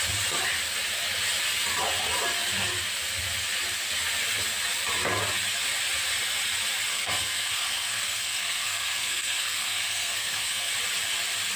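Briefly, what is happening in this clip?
Cauliflower florets sizzling in hot oil in a steel kadai, stirred with a perforated steel ladle that now and then scrapes and knocks against the pan.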